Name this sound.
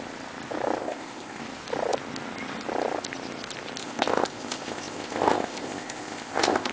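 cat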